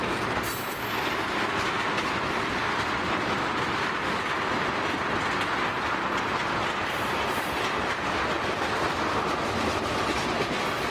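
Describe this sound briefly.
Freight train tank cars rolling past, their steel wheels on the rails making a steady, continuous rolling noise with a faint steady whine.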